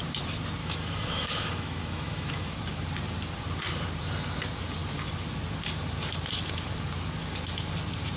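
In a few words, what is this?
screwdriver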